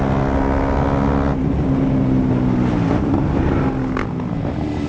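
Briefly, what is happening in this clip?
Motorcycle engine running under way.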